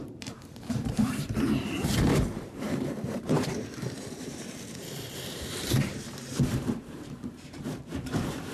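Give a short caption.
A cardboard case scraping and rubbing as it is handled and slid about on a table, with rustling and a few sharp knocks.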